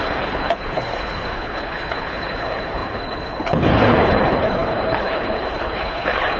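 Ice hockey play: skate blades scraping on the ice with sharp clacks of sticks and puck, the loudest a hard crack about three and a half seconds in, followed by a swell of scraping.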